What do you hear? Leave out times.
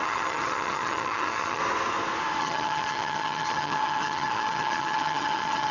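Wind turbine's electric service chain hoist running with a steady whine as it hauls its chain and hook.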